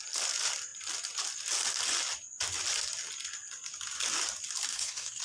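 Clear plastic sheet crinkling and rustling under a wooden rolling pin as dough is rolled out between the sheets, in repeated back-and-forth strokes.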